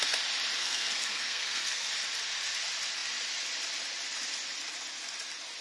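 Hornby TT:120 model train, a Peppercorn A1 locomotive hauling coaches, running on layout track: a steady rushing whirr of wheels and motor with a couple of faint clicks near the start, slowly fading as the train moves away.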